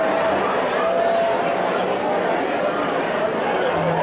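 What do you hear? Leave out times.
Crowd chatter in a concert hall between songs: many voices talking at once.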